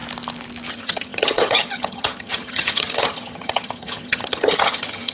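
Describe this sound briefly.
Clear crunchy slime packed with clear and teal plastic pieces being worked by hand.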